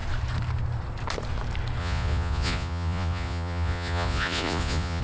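A few light clicks and knocks as a rope and its metal rigging hardware are handled, over a steady low rumble.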